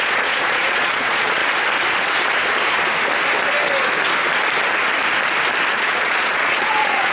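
Audience applauding steadily after a school jazz band's number.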